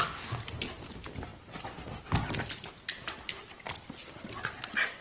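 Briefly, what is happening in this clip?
Two dogs play-fighting, with scuffling and many quick, irregular clicks of claws on a tile floor.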